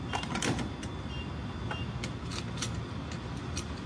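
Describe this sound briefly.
Gas pump being handled at the car.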